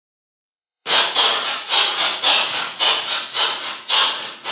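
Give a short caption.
A fabric tag on a scarf being scratched, recorded on an earbuds microphone.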